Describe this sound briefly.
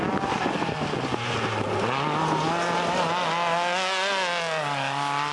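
Off-road rally buggy's engine revving hard as it slides through a dirt corner and pulls away.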